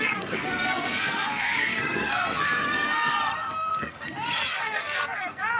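Many spectators yelling and cheering at once, their voices overlapping, with long drawn-out shouts in the middle.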